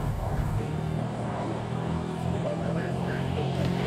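A quiet pause with faint hiss and a low, steady hum that comes in about a second in.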